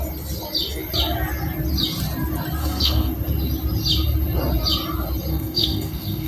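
A bird chirping faintly, short single chirps repeating about once a second over quiet room tone.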